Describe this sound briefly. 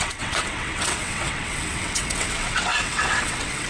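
Baked granola being turned over on a parchment-lined baking pan: irregular scraping and clicking of a utensil against the pan as the dry oat and nut clusters shift.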